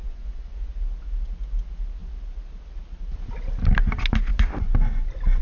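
A steady low rumble, then from a bit past the halfway point a run of sharp knocks and clicks with water splashing and gurgling as a waterproof action camera is handled and dipped into the pond beside a small boat.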